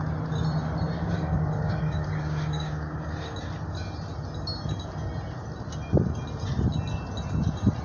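Wind chimes tinkling with scattered light high rings over a low steady hum. A few thumps come near the end.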